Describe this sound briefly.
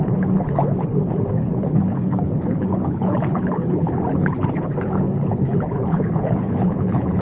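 Aquarium equipment humming steadily, with a continuous crackle of bubbling water over it.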